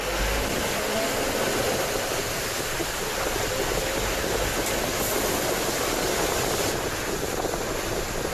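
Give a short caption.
Steady ride noise inside a moving road vehicle on wet roads: tyre and engine noise with a faint wavering whine.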